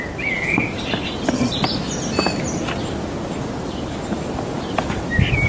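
Small birds chirping and calling, with a few light knocks and scuffs from a plastic tub being handled; the sharpest knock comes about half a second in.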